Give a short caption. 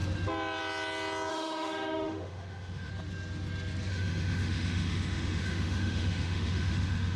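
CN diesel freight locomotives hauling an ore train, with a steady low engine rumble.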